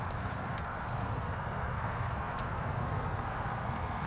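A steady low rumble of background noise, with a few faint ticks in the first second.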